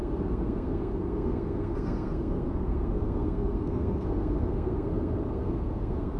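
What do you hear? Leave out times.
Steady road and tyre noise of a car cruising at highway speed, heard inside the cabin as an even low rumble.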